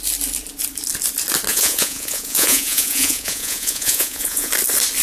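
Clear plastic shrink-wrap crinkling as it is pulled off a hardcover book, an irregular crackle with a few sharper snaps along the way.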